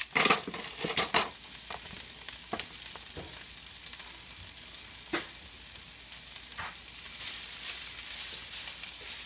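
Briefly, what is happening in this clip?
Sliced burro bananas and onions sizzling in grapeseed oil in a cast iron skillet, stirred and scraped now and then with a slotted spatula.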